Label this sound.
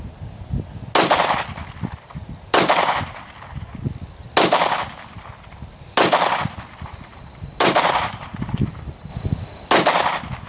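pistol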